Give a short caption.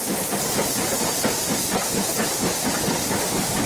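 Steam tank locomotive 80080, a BR Standard Class 4 2-6-4T, under way, heard from alongside its footplate: a loud, steady hiss of steam over the running noise of the wheels on the rails.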